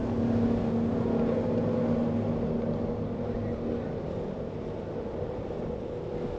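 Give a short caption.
Twin outboard motors of a walkaround sport-fishing boat running under power through rough water, a steady engine drone over the rush of water and spray.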